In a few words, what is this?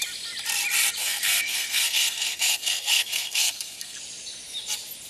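saw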